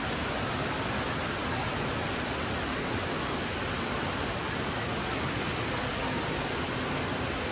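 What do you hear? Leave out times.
Steady rush of spraying and splashing water from an indoor water park's fountains and play structure.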